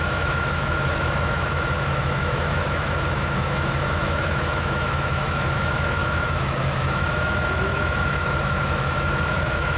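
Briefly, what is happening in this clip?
1993 Cadillac Fleetwood Brougham's 5.7-litre V8 idling steadily, with a thin, steady high whine running over the engine's low pulse.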